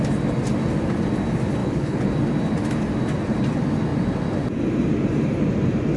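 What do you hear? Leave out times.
Airbus A319's CFM56 turbofan engines running at low taxi thrust, heard from inside the cabin as a steady low drone.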